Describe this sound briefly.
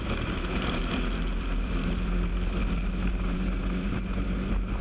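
Briggs & Stratton LO206 single-cylinder four-stroke kart engine running hard, heard onboard the kart.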